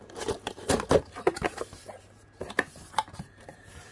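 Cardboard box and crumpled packing paper being handled: rustling and scraping with a run of sharp taps and knocks, the loudest about a second in.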